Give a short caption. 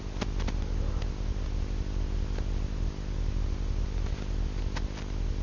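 Steady electrical hum and hiss from a cheap action camera's own microphone.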